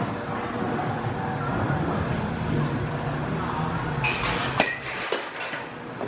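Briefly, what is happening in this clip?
Batting cage sounds.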